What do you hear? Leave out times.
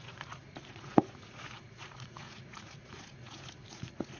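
Ground veal, onion, spices and flour being mixed in a stainless steel bowl with a spatula.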